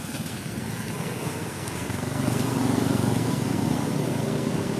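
Outdoor background noise: a low rumble that swells about two seconds in and slowly fades.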